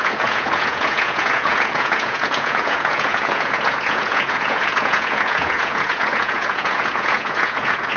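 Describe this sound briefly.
Audience applauding steadily in a classroom as a lecture ends.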